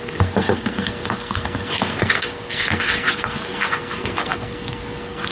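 Hands handling a jointed plastic Monster High doll and its stand: a scatter of light plastic clicks and rustles, busiest from about half a second to three and a half seconds in, then thinning out.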